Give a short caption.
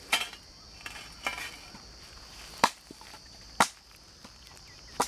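Steady high-pitched drone of insects, such as crickets or cicadas, with about seven sharp knocks or snaps at irregular intervals.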